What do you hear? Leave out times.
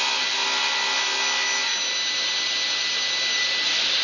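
SawStop cabinet table saw running at full speed.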